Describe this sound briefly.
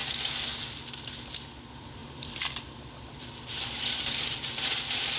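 Crinkling and rustling of a clear plastic bag holding thin dry bread pieces, coming in uneven swells.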